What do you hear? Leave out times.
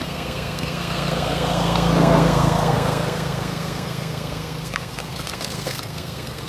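A motor vehicle passing by.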